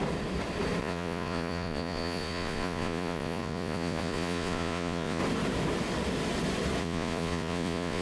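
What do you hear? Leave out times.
Steady rumble and clatter of a vintage wooden-bodied passenger carriage running along the rails, heard from inside the compartment.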